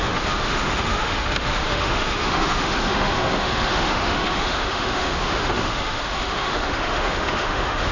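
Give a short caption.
Steady wind buffeting on the microphone from an electric bike ridden at speed in the rain, mixed with the hiss of tyres on a wet road. A faint steady whine runs underneath.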